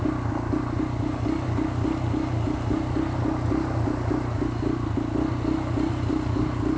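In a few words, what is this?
dirt bike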